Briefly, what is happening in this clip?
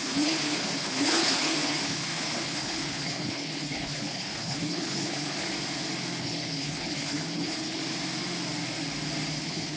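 Ford 351 SVO small-block V8 running on its first start-up.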